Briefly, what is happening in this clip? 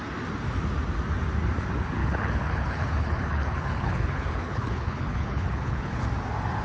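Steady low outdoor background rumble with no distinct events, opening with a brief louder bump.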